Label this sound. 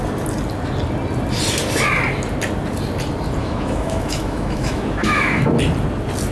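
crow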